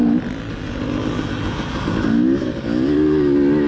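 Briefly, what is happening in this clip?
KTM 300 TPI's single-cylinder two-stroke engine being ridden hard on a dirt track, its revs climbing and dropping over and over as the throttle is opened and shut through corners and jumps.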